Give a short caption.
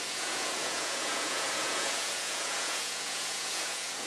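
A paintbrush dabbing paint stripper onto the sheet-steel underside of a car decklid, with a few faint taps.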